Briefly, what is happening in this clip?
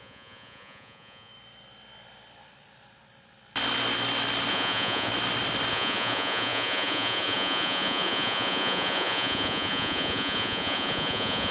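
Logo 600SE electric radio-controlled helicopter.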